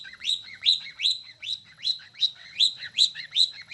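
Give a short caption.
Lutino cockatiel chirping.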